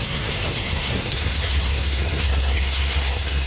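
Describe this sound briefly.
Metal spatula scraping and stirring noodles and sauce on a hot flat cast-iron griddle, with steady sizzling and scattered clinks of the spatula against the iron. A low steady hum runs underneath.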